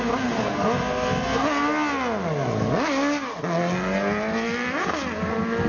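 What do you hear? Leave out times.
Performance vehicle engine revving hard, its pitch climbing and falling repeatedly.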